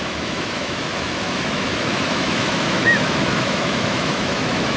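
Steady rush of sea surf breaking and washing over rocks, with a brief high chirp about three seconds in.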